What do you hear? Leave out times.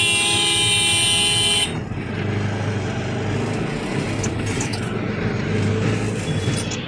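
Vehicle horns in traffic.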